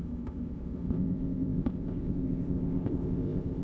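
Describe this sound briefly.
Airbus A321neo's CFM LEAP-1A jet engines spooling up for takeoff, heard inside the cabin.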